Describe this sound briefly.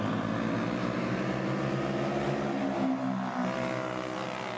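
Racing go-karts with Briggs & Stratton Animal four-stroke single-cylinder engines, revving hard with the pitch repeatedly rising and falling as the karts accelerate and lift through the laps.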